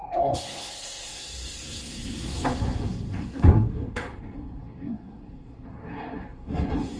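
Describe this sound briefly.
Tobu 850-series electric train's pneumatic doors working: two short tones, one stepping down from the other.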